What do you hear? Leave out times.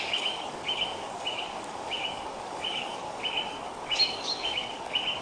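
Forest ambience.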